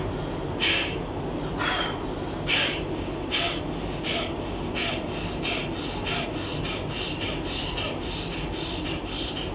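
Kapalabhati pranayama breathing: a run of short, forceful exhalations pushed out through the nose by the abdomen. The huffs come about once a second at first and speed up to about three a second.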